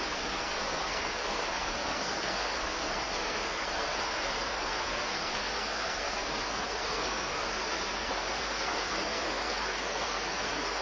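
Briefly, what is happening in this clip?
Small rocky brook rushing over riffles and stones: a steady, even wash of running water.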